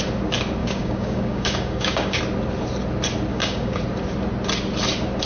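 Tarot deck being shuffled by hand: a run of irregular soft clicks and flicks, about two or three a second, as the cards slap and slide against each other.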